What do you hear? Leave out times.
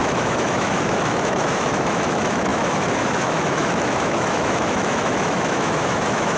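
Steady rush of wind and road noise from a motorcycle travelling at motorway speed, picked up by a camera mounted on the bike; no distinct engine note stands out, and the level stays even throughout.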